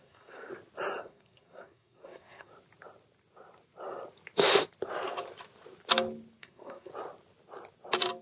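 A climber's hard, rhythmic breathing at altitude, about two breaths a second, with a few sharper, louder puffs.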